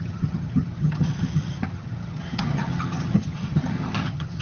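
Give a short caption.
Irregular light clicks and soft knocks of small desk noises, over a steady low hum.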